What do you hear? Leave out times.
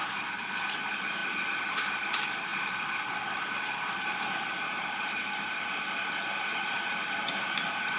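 Mini lathe running steadily, its motor and drive giving a steady whine, while a turning tool cuts brass rod. A few sharp ticks are scattered through it.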